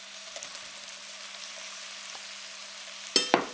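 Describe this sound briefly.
A few light clicks of a knife cutting through a block of butter on a wooden board.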